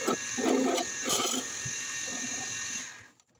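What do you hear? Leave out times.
Lathe running while a hand-held scraping tool cuts a spinning wooden handle blank.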